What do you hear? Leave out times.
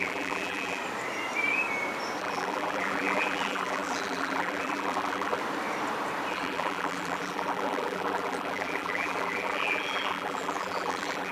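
Small birds chirping in bursts over a steady outdoor background hiss.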